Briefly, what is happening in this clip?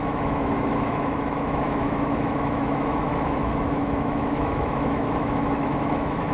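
Homemade rail speeder travelling along the track, its engine running at a steady, unchanging pitch.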